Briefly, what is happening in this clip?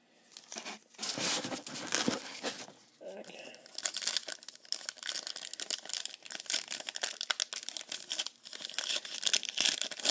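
Foil trading card pack wrapper being crinkled and torn open by hand.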